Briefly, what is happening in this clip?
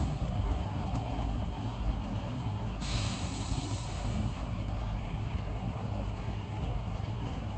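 Scania L94UB city bus with engine running in a steady low rumble as it pulls in and stands at the stop.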